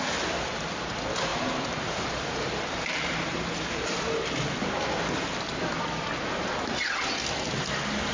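A knife and then a brush scraping along a raw mahi-mahi fillet on a plastic cutting board: about five short scrapes spaced a second or more apart, over a steady hiss.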